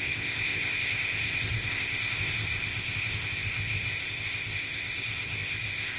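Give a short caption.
Snowmobile engine running at a steady cruising speed, with a constant high-pitched whine over the low engine note.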